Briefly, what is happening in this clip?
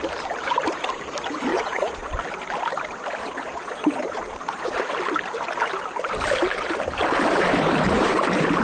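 River water rushing and splashing, with small splashes and knocks throughout.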